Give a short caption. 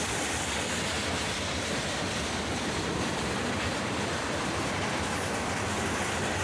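Boxcars and covered hoppers of a freight train rolling past close by: a steady, loud rumble and clatter of steel wheels on the rails.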